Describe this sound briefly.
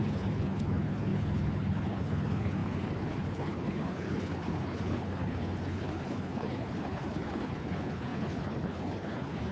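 Steady rushing of the upper Niagara River rapids pounding around a wrecked iron scow.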